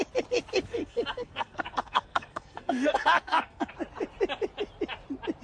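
A man laughing heartily in quick rhythmic bursts, with a louder burst about three seconds in.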